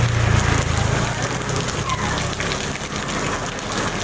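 Steady rain pattering on a wet paved street and puddles, a continuous dense hiss of drops.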